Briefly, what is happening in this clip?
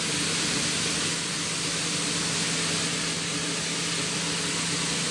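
Steady machinery noise of a gypsum belt filter conveyor and its plant running. It is a constant hum with a strong hiss over it.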